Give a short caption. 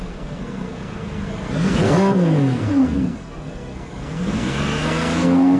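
Lamborghini Revuelto's V12 engine revved in a string of quick blips, each rising and falling back toward idle.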